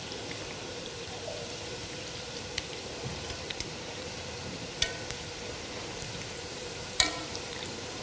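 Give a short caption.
Chicken kefta balls sizzling as they shallow-fry in oil, with small clicks of forks against the pan as they are turned.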